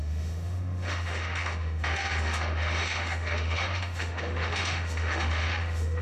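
Volvo L70F wheel loader's six-cylinder diesel running with a steady drone and a faint whine as it drives over a silage clamp, its silage fork and loader arms rattling. The rapid clattering starts about a second in and grows dense a second later.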